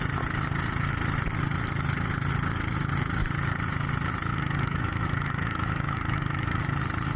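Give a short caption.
Outrigger boat's engine running steadily at cruising speed, heard from on board.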